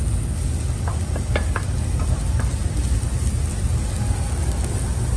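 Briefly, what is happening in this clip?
Diced onion, garlic and ginger sizzling in butter in a non-stick frying pan, stirred with a wooden spoon that scrapes and taps the pan now and then.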